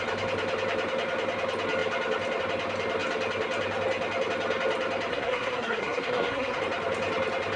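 A machine running steadily with a constant hum that does not change.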